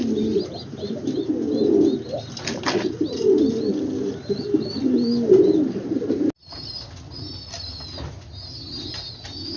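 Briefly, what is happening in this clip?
Domestic pigeons cooing.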